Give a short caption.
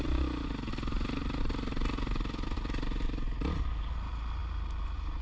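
Dirt bike engine running as it is ridden along a rough trail, the revs rising and falling with the throttle.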